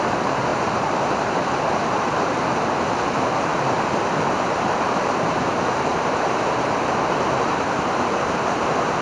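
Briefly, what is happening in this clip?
Small waterfall cascading over rocks into a shallow stream pool: a steady rushing splash of falling water that does not change.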